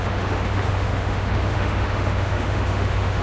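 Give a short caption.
Steady hiss and low hum of an old film soundtrack, with no other distinct sound.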